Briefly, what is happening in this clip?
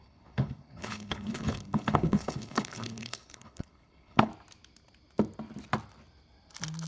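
Hands handling a plastic airsoft rifle and its parts on a desk: sharp plastic clicks and knocks.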